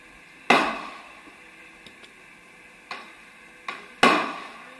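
Two loud, sharp bangs about three and a half seconds apart, each trailing off over about a second, with a few lighter clicks and knocks between and after them.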